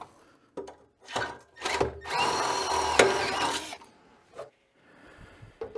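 Cordless drill back-drilling bolt holes through a sleigh ski. A few short trigger pulls come first, then from about two seconds in there is a longer burst of drilling of nearly two seconds, the motor whine rising as it spins up and falling as it stops.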